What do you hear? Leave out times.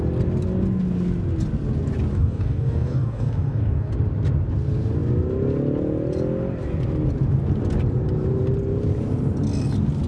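Ford Mustang EcoBoost's turbocharged 2.3-litre four-cylinder engine heard from inside the cabin while being driven hard on a course. The engine note climbs under acceleration and falls away as the throttle is lifted, several times over, over a steady low rumble.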